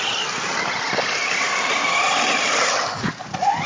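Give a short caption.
Traxxas Slash 4x4 RC truck's electric motor and drivetrain whining, the pitch rising and falling as the throttle is worked, with tyre noise on the ground.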